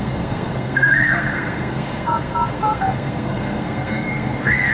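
Doogee DG300 smartphone's dial-pad DTMF tones: about five short two-tone beeps in quick succession as the number 10086 is tapped in, a little past the middle. Two short chirps that rise and fall in pitch come about a second in and near the end.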